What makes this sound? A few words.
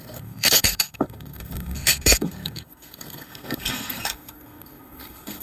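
hammer on wrench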